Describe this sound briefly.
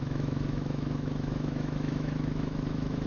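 Royal Enfield Bullet's single-cylinder engine running as the motorcycle is ridden along the road.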